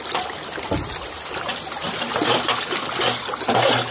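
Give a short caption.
Water trickling steadily.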